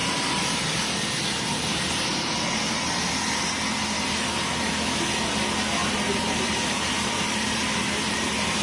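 Steady, loud rushing noise of natural gas jetting under pressure from a ruptured PNG pipeline and burning, with a faint steady hum underneath.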